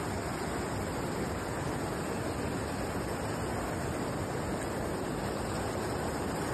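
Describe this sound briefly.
Heavy rain pouring down in a steady, dense hiss onto standing floodwater.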